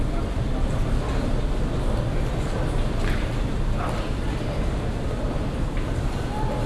paris, rer station, val de fontenay
in as subway station - train leaves, another arrives
cityscapes international: socail ambiences and topographic field recordings